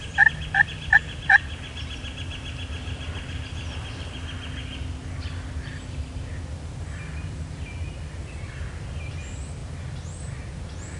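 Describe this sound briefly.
Wild turkeys gobbling and calling.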